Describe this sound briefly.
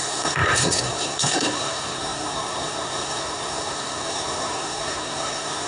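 Dosa batter sizzling on a hot pan as it is ladled on and spread.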